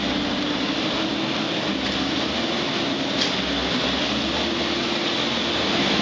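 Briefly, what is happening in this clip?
Bobcat skid-steer loader's engine running under load, its pitch rising and falling as the loader works, with several sharp knocks.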